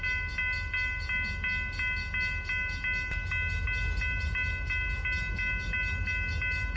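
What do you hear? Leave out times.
Freight cars of a slow-moving train rolling past close by, their wheels giving a continuous low rumble. Over it runs a steady, unchanging high ringing tone of several pitches.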